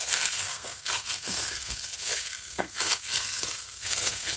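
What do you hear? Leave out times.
Hands in thin plastic food-prep gloves mixing and kneading cornstarch into mashed cassava in a glass bowl: an irregular crinkling and rustling of the gloves with the soft crunch of the starch being worked into dough.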